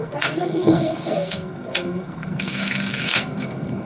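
Hasselblad 903SWC being worked by hand: three sharp mechanical clicks from its leaf shutter and controls, then a short rasping wind that ends in a loud snap.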